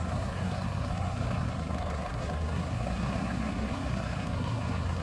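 Diesel minibus engine idling close by, loud and steady, its revs rising slightly around the middle.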